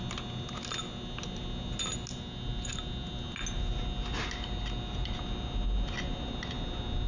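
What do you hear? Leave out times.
Scattered light metallic clicks and clinks of a screwdriver, loose valve guides and valves being worked and set down on a cast-iron Model A Ford engine block, over a steady electrical hum.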